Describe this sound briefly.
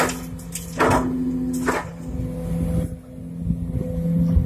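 Sumitomo SH210 hydraulic excavator's diesel engine and hydraulics running steadily, with bucket-loads of soil pouring into a steel dump-truck bed.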